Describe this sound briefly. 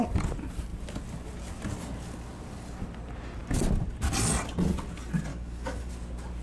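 A cardboard shipping case being opened and its contents handled.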